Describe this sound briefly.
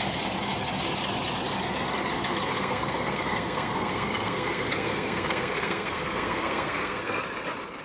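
Ghazi tractor's diesel engine running while its front-mounted reaper cuts standing wheat.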